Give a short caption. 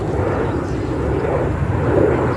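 Steady low rumble of background noise, with faint voices in the background.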